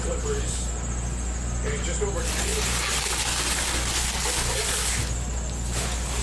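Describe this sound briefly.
Foil trading-card packs being torn open and handled.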